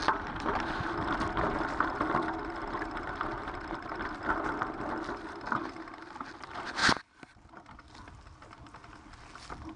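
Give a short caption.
Mountain bike rolling over a gravel path and rough ground: tyres crunching with a steady clatter of small rattles from the bike.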